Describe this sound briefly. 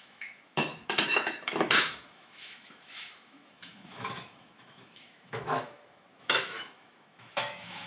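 Kitchen clatter: dishes and other objects being knocked, moved and set down in a series of separate clatters and knocks.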